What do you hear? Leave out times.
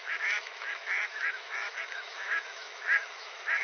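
Northern pintail ducks calling.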